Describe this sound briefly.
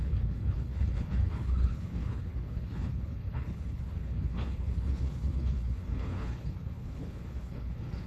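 Metra commuter train heard from inside the coach: a steady low rumble of wheels and running gear on the rails with scattered clicks and creaks, easing off as the train slows into the station.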